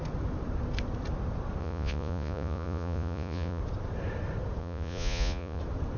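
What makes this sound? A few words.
scissors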